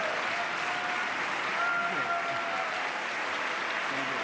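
Large crowd applauding steadily, a standing ovation of many hands clapping at once.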